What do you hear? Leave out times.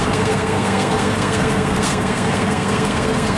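Train running along the line, heard from the driver's cab: steady rumble of the wheels on the rails with a steady hum from the locomotive.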